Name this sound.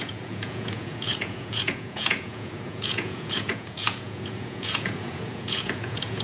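metal parts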